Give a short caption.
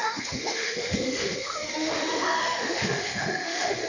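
Swimming-pool water sloshing and splashing close by as swimmers move through it.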